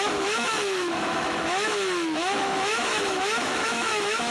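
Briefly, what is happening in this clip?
Yamaha R6 inline-four sport bike on an aftermarket exhaust, revved over and over while stationary.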